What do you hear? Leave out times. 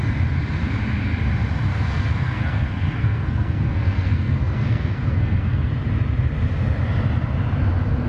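Twin-turbofan regional jet, an Embraer E-Jet with GE CF34 engines, at takeoff power on its takeoff roll: loud and steady.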